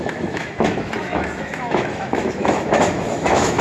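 Running footsteps and repeated thuds on a wrestling ring's canvas, with indistinct voices from the crowd.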